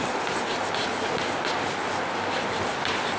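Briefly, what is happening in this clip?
Chalk writing on a blackboard: faint, irregular taps and scratches of the chalk strokes over a steady background hiss.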